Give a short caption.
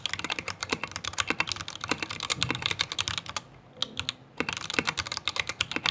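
A steady stream of keystrokes typed on a 60% mechanical keyboard with stock Matrix Lab FFF linear switches, thick PBT keycaps, a 1.5 mm brass plate and a solid aluminium case.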